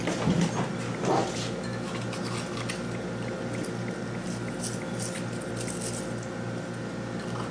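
Soft, faint scraping and pattering of a spoon dabbing sauce and green onions from a small ceramic bowl onto baked eggplant halves, with one sharp clink about a second in, over a steady low hum.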